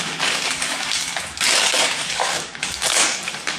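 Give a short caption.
Wrapping crinkling and rustling in irregular bursts with small clicks as new snowmobile carbide runners are unwrapped and handled by hand.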